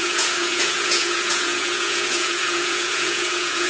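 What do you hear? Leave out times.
Boring machine cutting a motorcycle cylinder bore.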